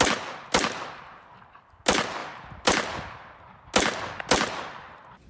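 Seven shots from a .22 LR handgun firing 32-grain high-velocity rounds, in an uneven string. Each is a sharp crack followed by a short echo.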